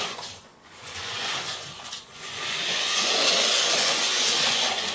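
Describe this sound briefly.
Battery-powered toy RC mini truck's small electric motor and plastic gearbox whirring as it drives across a laminate floor.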